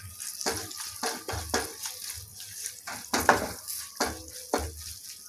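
Wooden spatula stirring and scraping khoya and raisins frying in ghee in a metal kadhai: uneven scraping strokes, about two a second, over a light sizzle.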